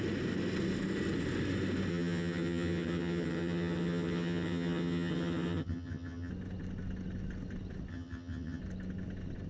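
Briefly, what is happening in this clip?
Kubota DC-70 rice combine harvester running as it cuts the crop: a steady, loud diesel drone.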